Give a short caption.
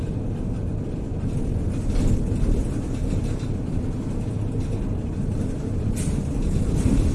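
MAZ-103 city bus driving, heard from inside the passenger cabin: a steady low engine and road rumble, with a few brief knocks and rattles.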